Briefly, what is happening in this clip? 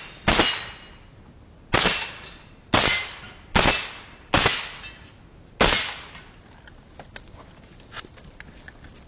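Smith & Wesson M&P 15-22 .22 LR semi-automatic rifle firing CCI Standard Velocity rounds.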